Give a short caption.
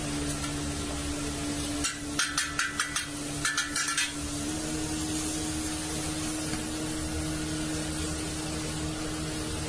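Pav buns sizzling as they toast on a flat iron street-food griddle (tawa), under a steady low hum.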